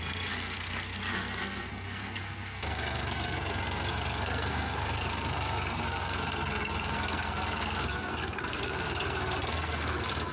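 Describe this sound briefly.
Sonalika tractor's diesel engine running as it pulls a loaded trailer.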